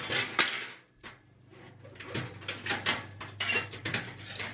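Thin sheet-metal PCI slot cover brackets clinking and rattling against the steel chassis of an HP Compaq Elite 8200 tower as they are worked loose by hand. A few sharp clicks come first, then after a lull of about a second a dense run of irregular metallic clinks.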